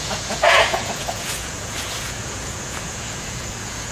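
A chicken squawks once, short and loud, a little under a second in.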